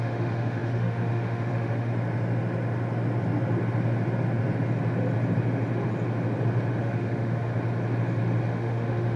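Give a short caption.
Ferry's engines running with a steady low drone while the boat backs into its dock.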